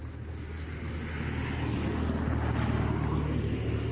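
A motor vehicle passing on the road: a low engine hum with road noise that grows louder from about a second in and eases off near the end. Crickets chirp in a steady pulse over it.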